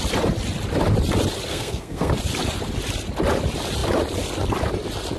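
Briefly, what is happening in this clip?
Wind buffeting the microphone over choppy lake water.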